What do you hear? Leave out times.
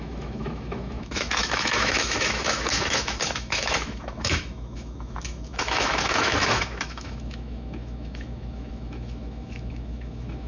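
Kitchen food-prep sounds: two bursts of rapid clicking and rustling early on.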